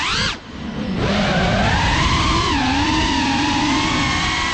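GEPRC Cinelog35 FPV drone's brushless motors and propellers whining, heard from the onboard camera. The whine climbs in pitch, dips sharply about half a second in as the throttle drops, then comes back and holds steady with small rises and falls in pitch.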